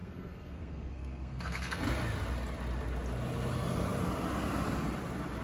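Hero Hunk 200R's single-cylinder engine running at idle, growing clearly louder and noisier about one and a half seconds in.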